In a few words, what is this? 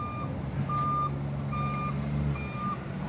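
forklift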